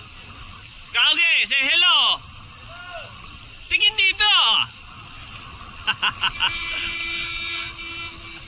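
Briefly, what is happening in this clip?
Wind and road noise on a bicycle-mounted microphone during a road ride, broken by a few short, loud warbling voice-like calls and some sharp clicks.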